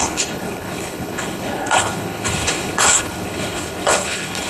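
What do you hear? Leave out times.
Stainless steel kitchenware clinking as spices are added to a steel mixing bowl of dal batter: about eight sharp, ringing taps at uneven intervals.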